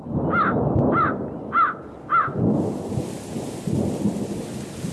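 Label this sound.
crow and thunder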